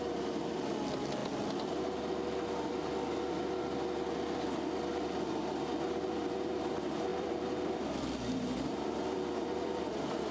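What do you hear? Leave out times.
Engine of an SCL 1000 compact loader running steadily at working speed.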